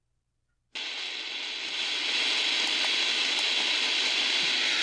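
Shortwave static hiss from the Prunus J-401 portable radio's speaker. It starts about a second in, grows a little louder about a second later and then holds steady, with a few faint clicks.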